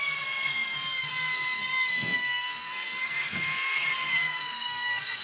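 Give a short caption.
A band saw runs steadily while cutting a curve through a block of pine.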